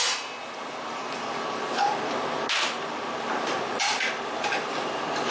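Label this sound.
knocking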